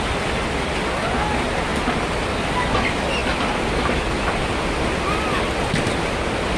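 Steady hiss of noise inside a broiler chicken shed, with a faint chirp from a chicken now and then and a single knock about five and a half seconds in.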